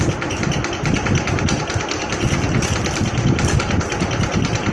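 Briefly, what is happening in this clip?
Plastic courier mailer crinkling and rustling as it is handled and cut open with scissors.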